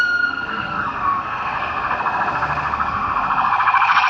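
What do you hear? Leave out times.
Police car sirens wailing as patrol cars pass, several overlapping, rising and falling in pitch.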